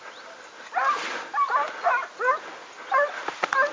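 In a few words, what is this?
dogs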